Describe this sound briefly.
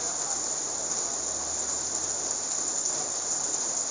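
Steady rain falling on a road and surroundings.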